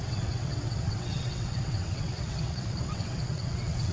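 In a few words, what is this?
insect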